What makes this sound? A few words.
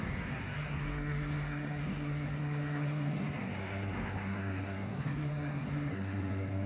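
turboprop aircraft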